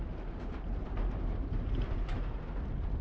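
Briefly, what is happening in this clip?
Wind rumbling on the microphone of a moving bicycle, with irregular clicks and rattles as its tyres roll over the planks of a wooden boardwalk.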